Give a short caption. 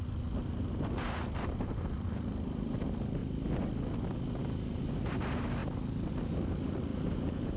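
A small Suzuki motorcycle's engine running steadily at low speed, heard from the bike with wind rush on the microphone.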